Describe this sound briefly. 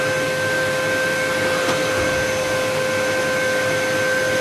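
Vacuum cleaner running steadily.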